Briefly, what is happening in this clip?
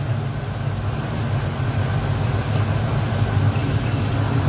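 Chicken sizzling as it fries in oil in a metal kadhai, over a steady low hum.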